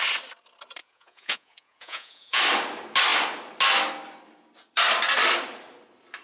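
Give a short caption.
Hammer blows on the old steel front cross member of a 1930 Ford pickup chassis, knocking it loose.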